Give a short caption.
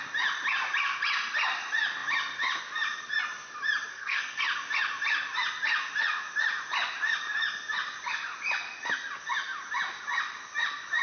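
Woolly monkeys calling without pause.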